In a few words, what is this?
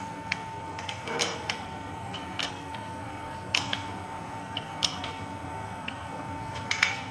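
wrench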